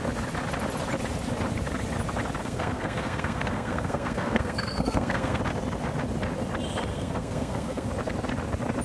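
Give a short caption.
Bajaj CT100 motorcycle on the move: its small single-cylinder four-stroke engine running steadily under road and wind noise, with city traffic around.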